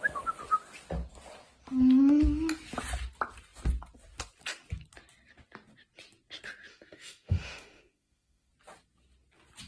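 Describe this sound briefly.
A person whistling a few short, high notes, the last one sliding down in pitch.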